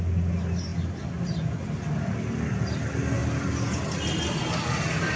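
An engine running at idle: a steady low drone that turns rougher about half a second in.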